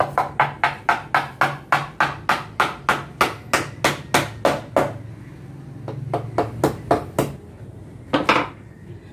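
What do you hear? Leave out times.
Hammer striking a pine wood frame.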